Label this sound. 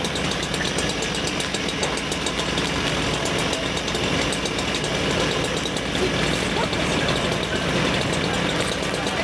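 siren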